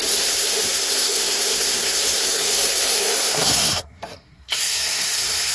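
Power drill running steadily with a small bit, drilling pilot holes for the spoiler's mounting bolts; it stops about three and a half seconds in.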